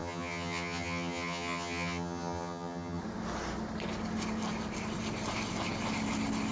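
Small paintbrush dabbing and scrubbing oil paint onto a canvas pad: faint, soft bristle brushing, most active in the first couple of seconds, over a low steady hum.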